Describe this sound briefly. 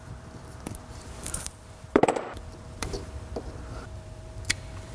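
Small sharp clicks and taps from hands and small tools handling wiring being spliced under a car.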